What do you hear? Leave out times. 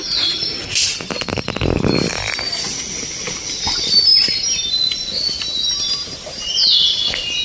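Wild forest birds calling.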